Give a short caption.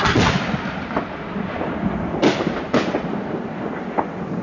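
Aerial firework shells bursting overhead, one boom after another, each trailing off in a rumbling echo.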